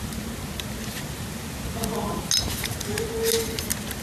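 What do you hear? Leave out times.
Light, sharp metallic clicks of small steel parts being worked in a Sig Sauer P226 pistol frame as the sear pivot pin is seated.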